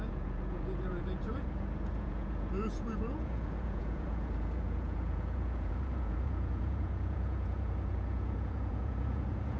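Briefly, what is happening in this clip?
Inside a semi-truck cab while driving: the diesel engine's steady low drone with road noise.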